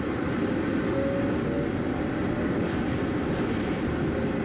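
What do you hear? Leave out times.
Airport shuttle train running through a tunnel, heard from inside the car: a steady rumble of the car on its guideway, with a faint tone that drifts slowly up and down in pitch.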